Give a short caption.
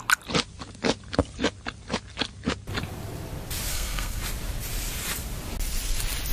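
A person chewing a grape.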